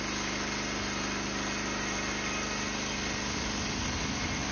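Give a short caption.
Wood-Mizer LX55 band sawmill's 14 hp engine running steadily while the band blade cuts through a white pine log.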